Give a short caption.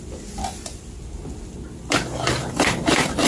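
Wire whisk beating cake batter in a mixing bowl.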